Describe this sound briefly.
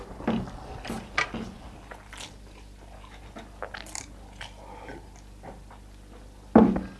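Close-miked eating of spicy instant noodles: steady wet chewing with small clicks, broken by several long, loud slurps as mouthfuls of noodles are sucked in.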